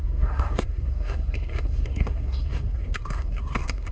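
Close-miked chewing of spicy chicken-feet salad (yam leb mue nang) with instant noodles: a run of crunchy bites and wet clicks of chewing, over a steady low hum.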